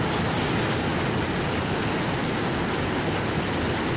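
Steady, loud rushing of whitewater river rapids.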